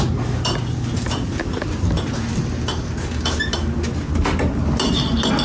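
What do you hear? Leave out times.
Restaurant clatter: dishes and cutlery clinking over a steady low hum.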